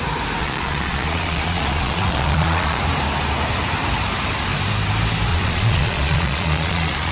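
Steady outdoor rush of street traffic and water sliding down a wall fountain, with a low rumble that swells about halfway through.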